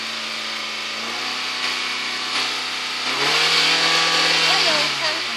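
Hyundai Accent four-cylinder engine running at raised revs while it burns off Seafoam engine cleaner. The engine note steps up twice, holds high for a while, then drops back toward idle near the end.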